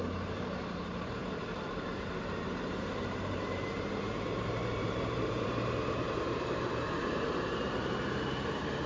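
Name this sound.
truck engine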